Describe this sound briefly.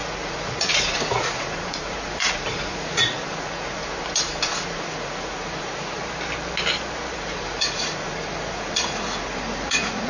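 Metal spoon clinking against a ceramic dish and a metal pot as blanched pike conger pieces are lifted from hot water and set in the dish: about a dozen light, sharp clinks at irregular intervals.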